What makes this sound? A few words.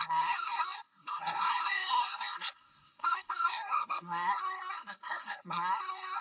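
goose call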